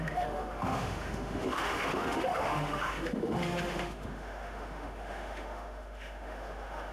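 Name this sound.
water splashing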